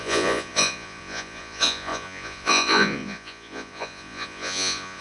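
Metal spoon clinking against a soup bowl, three sharp clinks about a second apart, with softer eating and scraping noises between them.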